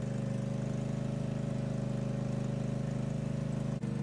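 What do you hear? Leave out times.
Zero-turn lawnmower engine running steadily as the mower, rebuilt into a small bulldozer, drives and pushes dirt with its blade.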